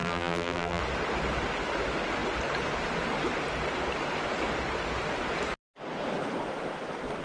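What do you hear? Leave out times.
Steady rush of river water flowing over a rippled, shallow stretch.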